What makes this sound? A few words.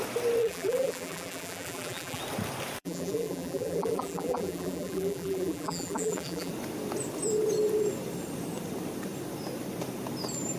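pigeon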